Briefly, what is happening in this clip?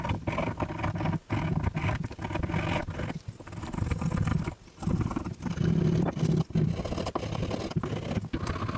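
Knife whittling a small wooden clothespin: repeated rough scraping strokes of the blade shaving the wood, with short pauses between them.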